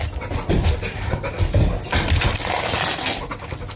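A dog panting, with thin plastic vacuum-pack wrapping crinkling as it is peeled off a raw steak, strongest in the second half. A dull knock sounds a little before halfway.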